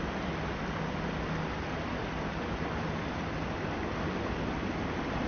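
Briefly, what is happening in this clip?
Norfolk Southern double-stack intermodal freight train rolling past steadily, its container and trailer cars running on the rails in an even, unbroken noise.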